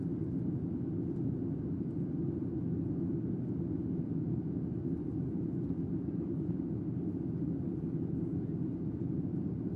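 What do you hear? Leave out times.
Steady cabin noise of a Boeing 737-700 in flight, heard from a window seat over the wing: airflow and CFM56-7B engines as an even, low, unchanging noise.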